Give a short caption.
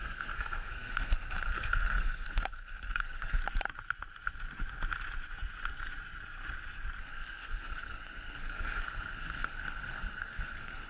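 Mountain bike descending a rough trail, heard from an onboard camera: wind buffeting the microphone and the low rumble of the bike over the ground, with sharp knocks and rattles of impacts scattered throughout, over a steady high buzz.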